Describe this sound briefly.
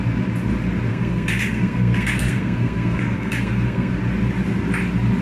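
Steady low hum of room noise.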